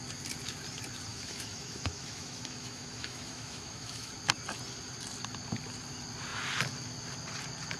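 Outdoor ambience: a steady high insect drone, with scattered sharp clicks and a brief rustle about six and a half seconds in.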